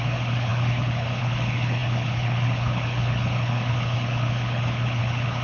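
Sony VAIO S13 laptop's cooling fan running at full speed under a heavy 3D benchmark load: a steady rush of air with a low hum beneath and no screech.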